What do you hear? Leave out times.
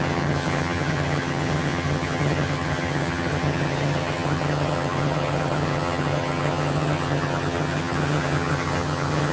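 Cessna 195's radial engine and propeller running steadily at cruise, heard from inside the cabin as an even, low drone.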